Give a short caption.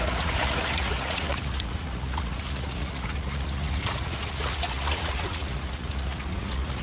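Wind buffeting the microphone over open sea water: a steady low rumble under a hiss of wind and water, with scattered faint ticks.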